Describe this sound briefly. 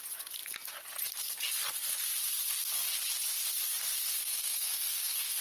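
Two dogs play-fighting and chasing over dry leaves and pine straw.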